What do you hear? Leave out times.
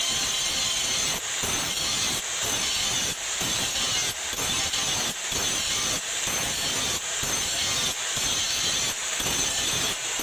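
Angle grinder with an abrasive disc grinding the steel blade of a rusty meat cleaver.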